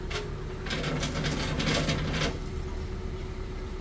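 Rattling and clinking in two bursts, a short one about a third of a second in and a longer one from about one to two and a half seconds, over a steady low engine rumble.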